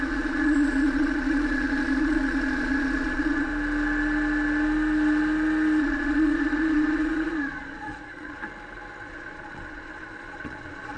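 Case IH tractor's diesel engine running steadily under way, with a strong, even engine note. About two-thirds of the way through, the note dips and the engine goes noticeably quieter as the revs come off.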